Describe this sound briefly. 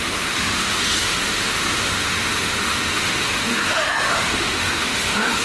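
Steady background hiss.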